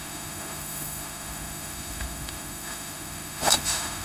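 A golf club head striking a teed ball on a tee shot: one sharp crack about three and a half seconds in, with faint outdoor background before it.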